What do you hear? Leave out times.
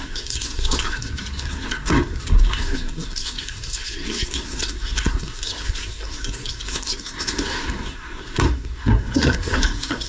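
Kitchen tap running into a stainless steel sink, the stream splashing over hands and raw pigeon breasts being rinsed under it. A few short sharp knocks break the steady water noise.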